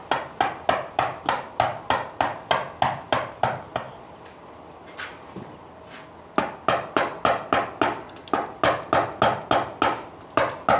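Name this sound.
mallet and chisel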